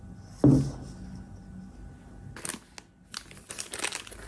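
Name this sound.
plastic bag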